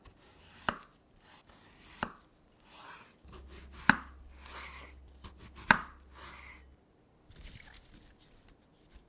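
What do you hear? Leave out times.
A run of kitchen sounds.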